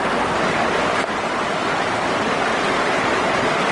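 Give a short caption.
A fast, shallow stream rushing over rocks: a steady wash of water noise. A few short sharp knocks of a knife striking a wooden cutting board sound now and then over it.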